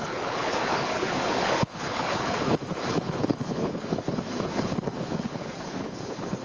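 Heavy wind-driven rain of a storm's cold front, a dense rushing hiss with rain spattering on the street. The rush dips sharply about one and a half seconds in, then carries on more unevenly with many sharp patters.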